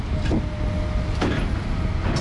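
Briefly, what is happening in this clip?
Komatsu PC220LC hydraulic excavator running under load, its diesel engine and hydraulics giving a steady low rumble with whining tones that shift in pitch. About five loud scraping knocks come through it as the bucket digs into the broken concrete and dirt.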